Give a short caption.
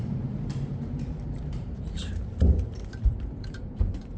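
Footsteps and handling noise while walking across a bare concrete floor.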